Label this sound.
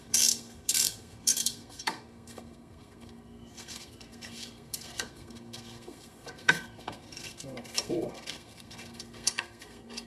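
ratchet wrench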